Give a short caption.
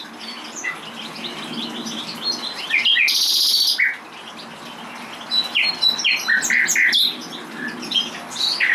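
Common nightingale singing: a run of phrases separated by short pauses, several built of rapid repeated notes.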